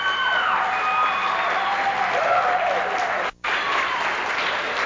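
Audience applauding at a curtain call, with voices calling and whooping over the clapping. The sound drops out for an instant about three and a half seconds in.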